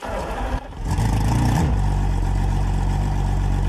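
Evinrude E-TEC 200 H.O. two-stroke outboard started on its flushing water: starter cranking, then about a second in it catches with a short rev that rises and falls, and settles into a steady idle.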